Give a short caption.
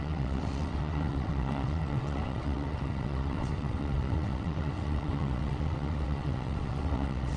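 JR Central 313 series electric train running, heard from inside the car: a steady rumble of wheels on rail.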